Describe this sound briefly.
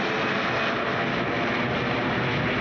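Large twin-engine business jet climbing out after takeoff with its rear-mounted turbofans at climb power.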